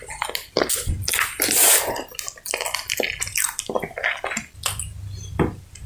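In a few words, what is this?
chewing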